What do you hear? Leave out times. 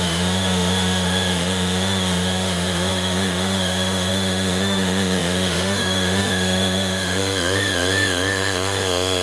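Small petrol engine of a CY80 walk-behind power tiller running steadily under load as its rotary tines dig through dry soil clods. The engine note wavers up and down continuously as the tines bite.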